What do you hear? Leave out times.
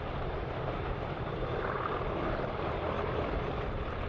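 Two Class 97/3 diesel locomotives, rebuilt Class 37s with English Electric engines, roaring on a steady climb, mixed with wind buffeting the microphone.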